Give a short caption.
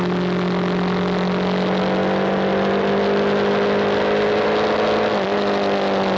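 Sportbike engine at high revs under way.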